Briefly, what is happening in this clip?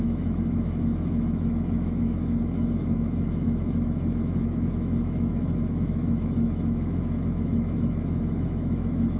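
Isuzu 4HK1 four-cylinder diesel engine idling steadily with a low, even rumble and no change in speed.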